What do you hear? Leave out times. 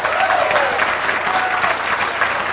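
Audience in a packed hearing room applauding, starting suddenly and going on steadily.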